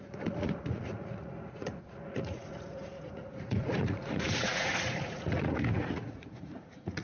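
Handling noises: several dull thunks, the loudest about three seconds in, and about a second of rustling just after, over a faint steady hum.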